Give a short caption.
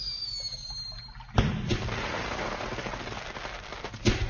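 Firework sounds: a low fizzing like a burning fuse.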